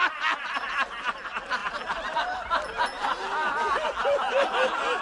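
A group of people laughing and calling out together, many voices overlapping.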